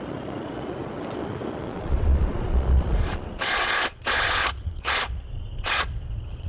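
Cordless drill running a long bit into a wooden fence post in four short bursts, the first two longer, a little past the middle. Wind rumbles on the microphone underneath.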